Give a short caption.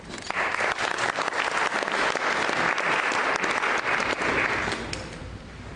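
Audience applauding.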